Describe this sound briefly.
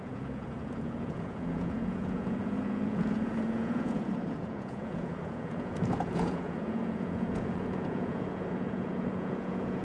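Car engine idling steadily, heard from inside the car while it waits.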